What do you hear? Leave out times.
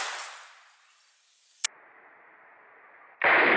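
Handgun shots.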